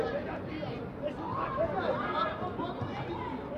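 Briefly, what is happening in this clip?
Several voices calling and shouting at once during a youth football match, some high-pitched like children's, with no clear words.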